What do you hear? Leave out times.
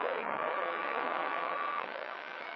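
CB radio receiving long-distance skip on channel 28: several voices talk over one another through static and fading, too garbled to follow.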